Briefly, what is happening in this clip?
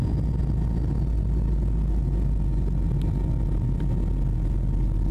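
Steady engine and airflow noise heard inside an airliner cabin in flight, loud and heavy in the low end, with a faint steady whine over it.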